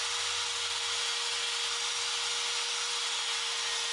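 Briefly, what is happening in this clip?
Electric die grinder running at a steady high whine while its flame-shaped carbide burr grinds into the wood of a carved bear's face, rounding out the eyeballs.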